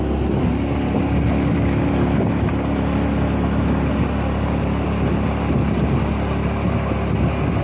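Motorboat engine running steadily under way, with water rushing along the hull.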